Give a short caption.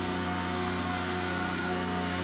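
Kubota GL14000 diesel generator's engine running at a steady speed just after starting, warming up with no load on it yet.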